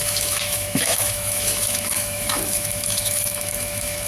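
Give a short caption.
Hands kneading a soft sweet potato and wheat flour dough in a plastic bowl: faint, irregular squishes and pats, over a faint steady hum.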